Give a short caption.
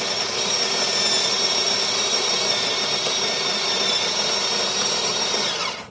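Built-in conical burr grinder of a DeLonghi La Specialista Arte espresso machine grinding coffee beans into the portafilter.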